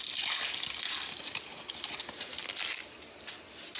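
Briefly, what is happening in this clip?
Foil wrapper of a Prizm Draft Picks basketball card pack being torn open and crinkled by hand.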